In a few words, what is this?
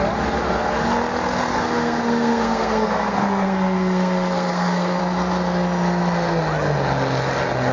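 diesel truck engine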